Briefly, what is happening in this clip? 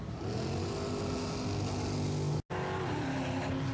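Drag-racing cars accelerating at full throttle down the strip. The engine note climbs and holds through gear changes.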